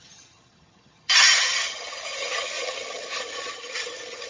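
Dry uncooked rice poured from a glass jar into a metal cooker pot. The grains hit the metal in a dense hissing patter that starts suddenly about a second in and runs on, easing a little.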